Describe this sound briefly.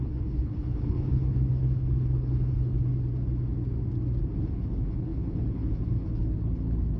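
Car engine running, heard from inside the cabin, held at steady revs under the accelerator with small steps in pitch.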